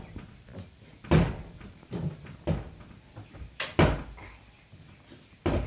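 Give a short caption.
Sharp wooden knocks and clacks from a toy play kitchen being handled by a small child, about seven at uneven intervals.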